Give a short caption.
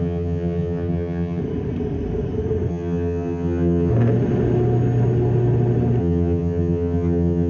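ATR 42-600 turboprop engine and propeller running while the aircraft taxis, heard from inside the cabin as a loud steady drone with a low hum.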